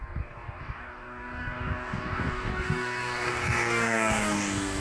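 A radio-controlled model aircraft's motor making a low pass: its steady whine grows louder as the aircraft approaches, then drops in pitch as it goes by, about four seconds in. Wind buffets the microphone throughout.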